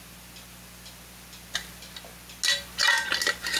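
Metal screw-on lid set on a glass jar and twisted shut: a cluster of clicks and scraping of the lid on the glass, loudest about two and a half seconds in. Before it, a faint, even ticking about twice a second, like a clock.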